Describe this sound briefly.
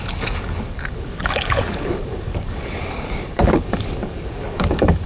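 Knocks and thumps on a plastic kayak's hull and deck as a just-caught bass and fishing gear are handled: a string of sharp knocks.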